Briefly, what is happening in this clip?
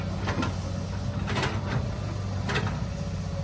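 A steady, low engine-like rumble, with scattered sharp clicks and scrapes as a plastic toy excavator is worked through sand.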